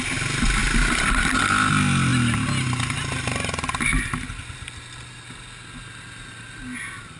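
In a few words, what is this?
dirt bike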